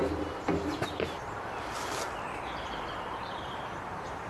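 Outdoor ambience: a steady hiss with faint bird chirps, after a few short knocks and brief voice fragments in the first second or so.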